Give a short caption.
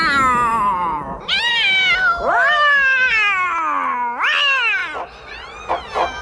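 Cat yowling.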